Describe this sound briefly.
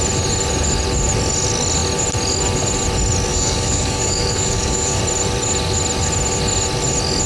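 Night insect chorus: a fast, evenly pulsed high trill with slower, irregular chirps from other insects beneath it, over a faint steady electrical hum.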